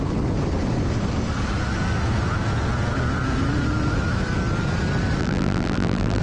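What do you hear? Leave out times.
Junior Rotax 125cc two-stroke kart engine at racing speed, heard from on board the kart. Its pitch climbs several times as the kart accelerates and drops back each time it slows for a corner.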